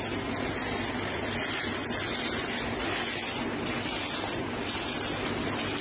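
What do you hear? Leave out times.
Thin plastic packaging crinkling and rustling irregularly as hands unwrap a garment from a plastic bag and courier mailer.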